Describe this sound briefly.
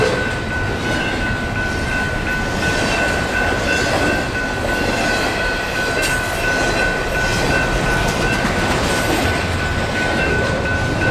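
A train rolling past at close range, its wheels clicking over the rails, with a steady high whine over the rumble.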